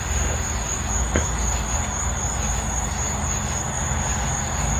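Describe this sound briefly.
Steady chorus of crickets: one continuous high-pitched trill that holds without a break.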